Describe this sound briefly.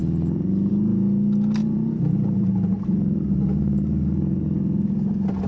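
Subaru flat-four engine heard from inside the car's cabin, driving slowly off-road.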